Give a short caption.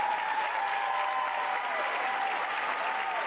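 Theatre audience applauding after a dance performance, with high shouts and calls over the clapping in the first part.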